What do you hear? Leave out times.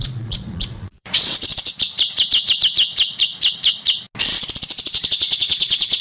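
Edited compilation of loud songbird calls of the harsh, rapid-fire 'tembakan kasar' kind.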